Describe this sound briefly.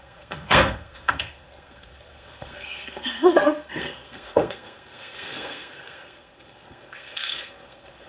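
Kitchen handling sounds.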